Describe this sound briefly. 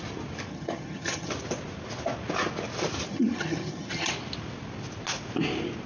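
Light scattered clicks and taps of alcohol markers and their caps being handled on a craft table.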